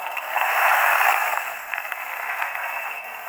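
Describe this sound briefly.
Steady noise of wind and skis sliding over packed snow, picked up by a body-mounted action camera while skiing downhill.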